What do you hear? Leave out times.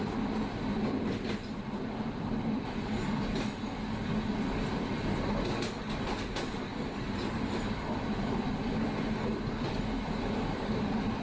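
SU42 diesel locomotive hauling a train at speed, heard from the cab: a steady engine drone and rail rumble with occasional clicks of the wheels over rail joints.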